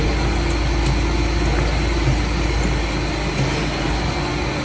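Ribbon blender running steadily: an even low rumble with a faint held hum as the ribbon agitator turns through the powder mix.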